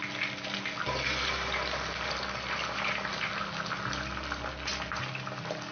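Eggs frying in hot oil in a stainless steel pan: a steady sizzle dotted with small crackles and spatters.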